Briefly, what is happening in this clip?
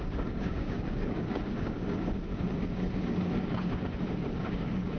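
Passenger train running, heard from an open carriage window: a steady rolling rumble of the coach wheels with a clickety-clack over the rail joints.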